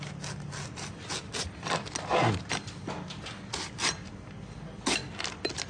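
Knife blade scoring along the seams of a durian's spiky husk: irregular scraping and cutting strokes with scattered sharp clicks, the loudest about two and a half seconds in.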